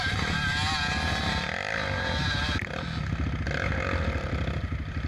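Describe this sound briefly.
Off-road vehicle engine running along a rough trail, its pitch rising and falling with the throttle, with a few sharp knocks and clatter from the bumpy ground.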